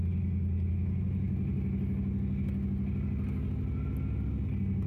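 LS V8 engine of a Chevy S10 pickup, heard from inside the cab, pulling away at light throttle. The engine note swells as the truck gets moving, then holds a steady low drone.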